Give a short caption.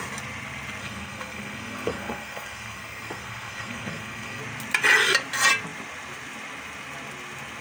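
A metal spoon clinking and scraping against a cooking pot as boiled rice is spread in a layer. The clinks are scattered.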